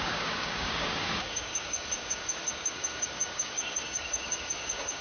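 A steady rushing noise that cuts off abruptly under one and a half seconds in, leaving quiet outdoor ambience with an insect chirping in an even rhythm, about five high chirps a second, and a faint bird call.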